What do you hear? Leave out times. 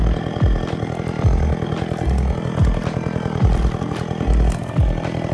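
Gas chainsaw running steadily at speed, cutting branches from a tree.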